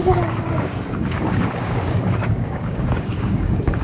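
Steady low wind rumble on the microphone over calm open water, with a few faint knocks. A short voice sound comes at the very start.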